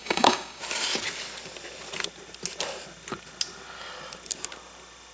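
Tape being peeled off a cardboard box and the flaps pulled open: a sharp snap about half a second in, then a second or so of tearing, followed by scattered light rustles and clicks of cardboard.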